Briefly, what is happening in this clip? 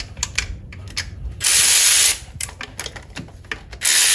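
Hand ratchet tightening bolts: several short runs of rapid ratchet clicking.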